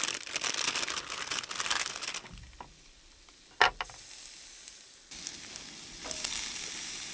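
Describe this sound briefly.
Food sizzling in a pan as it is stirred, with sharp clicks and scrapes of a utensil against the pan.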